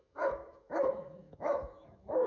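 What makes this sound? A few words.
dog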